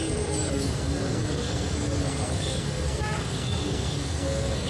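Stopped city traffic: engines idling as a steady low rumble, with vehicle horns tooting over it now and then.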